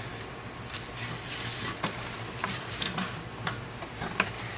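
Hands working among metal lines and parts around a truck's transmission dipstick tube: scattered light clicks, taps and small rattles, a few sharper ones, over a steady low hum.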